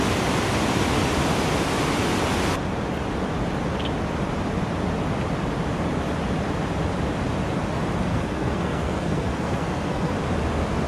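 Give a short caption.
Steady rush of falling water from a pond waterfall, with no distinct events.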